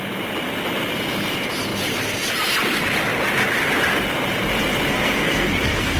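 Loud, continuous booming and rumbling noise, with a deeper rumble building near the end.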